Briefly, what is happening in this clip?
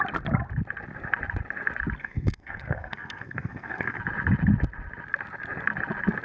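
Underwater ambience picked up by a submerged camera: a steady hiss with many small clicks and crackles and occasional low thumps.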